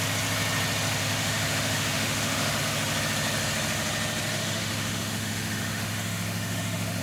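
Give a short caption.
Ford Racing crate V8 in a 1985 Ford F-150 idling steadily.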